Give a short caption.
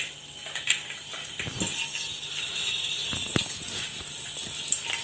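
A handful of light, scattered clicks and knocks: whole spices dropping into an aluminium pressure cooker and a small steel bowl tapping against it, over a faint background hiss.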